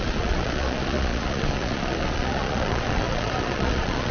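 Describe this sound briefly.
Steady rush and splash of an indoor atrium water fountain's jets.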